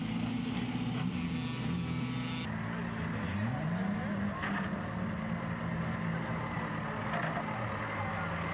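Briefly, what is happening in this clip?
Vehicle engines running steadily, with the diesel engine of a John Deere 6430 tractor lifting a wrecked banger car on a chain.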